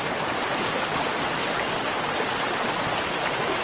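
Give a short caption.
Steady rush of a stream's running water, even throughout, with no bird calls.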